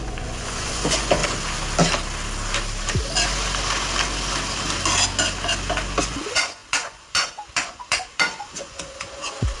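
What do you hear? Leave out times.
Chopped red chilies and garlic sizzling in hot oil in a metal wok.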